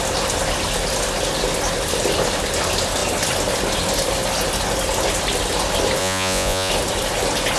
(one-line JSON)
{"title": "Volmerange-les-Mines, France - Eduard Stollen mine", "date": "2016-10-08 10:50:00", "description": "We are here in an extremely hard to reach mine. We opened the gates, in aim to let the water going out. Indeed, this mine was completely-totally flooded. We are here the first to enter inside this tunnel since decades, perhaps more. This is here the sounds of the walls oozing. Water oozes from the walls everywhere and fall in tubes, collecting water. After our visit, we closed the gates and slowly, the water flooded the tunnel again, letting the mine to its quiet death.", "latitude": "49.44", "longitude": "6.08", "altitude": "407", "timezone": "Europe/Paris"}